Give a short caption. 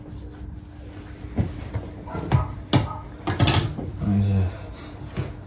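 A butcher's knife slicing through beef steaks on a wooden chopping board.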